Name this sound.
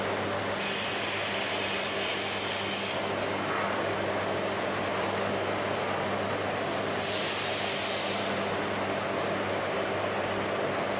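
factory machinery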